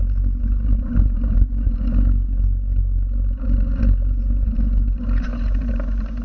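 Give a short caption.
Scott Spark 960 mountain bike riding down a dirt and gravel trail, heard from a camera on the bike: a steady low rumble of tyres rolling over the ground, with many small clicks and rattles from the bike over the bumps.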